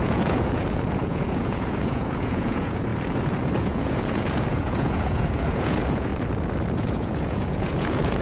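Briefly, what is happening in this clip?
Thunder Road wooden roller coaster train running along its wooden track at speed, a steady loud rumble.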